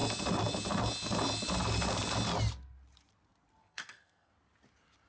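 Cordless drill with an auger bit running in a hole in a plastic barrel, widening the hole, with a steady motor whine over a pulsing grind as the bit cuts. The drill stops and winds down a little under three seconds in, and a single sharp click follows about a second later.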